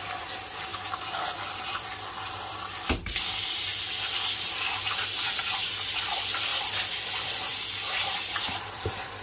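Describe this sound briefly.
Cold water running from a kitchen tap onto hot boiled potatoes in a stainless-steel colander in the sink, splashing steadily as they are cooled.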